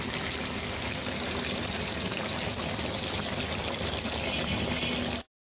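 Beef liver bhuna sizzling in a karahi: a steady hiss with fine crackles, cutting off suddenly near the end.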